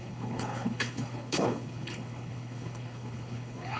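Handling noise from a hand at the phone: scattered clicks and one loud knock about one and a half seconds in, over a steady low electrical hum. Near the end comes a short pitched cry that rises and then falls.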